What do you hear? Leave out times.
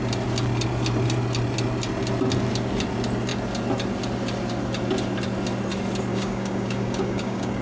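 Mechanical wind-up timer of a running Oster compact countertop toaster oven ticking steadily over a low, even hum from the oven, with a few louder single clicks.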